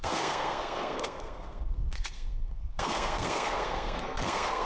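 A handgun fired in a rapid string of shots, irregularly spaced with some close pairs, each shot trailing off in echo.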